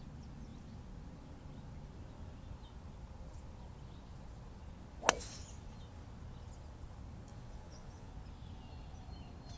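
A single sharp crack of a golf club striking the ball on a tee shot, about five seconds in, over a low steady wind rumble.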